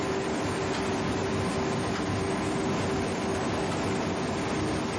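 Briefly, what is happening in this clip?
Citrus processing machinery running with a steady, even mechanical noise and a faint steady hum.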